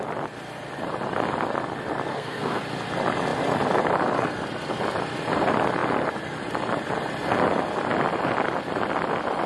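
Wind buffeting the microphone, rising and falling, over the steady run of a small vehicle's engine travelling slowly.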